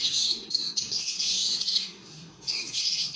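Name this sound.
budgie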